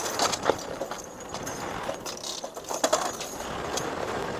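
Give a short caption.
Metal clinking and rattling of a linked belt of .50-calibre machine-gun cartridges being handled and fed to the gun.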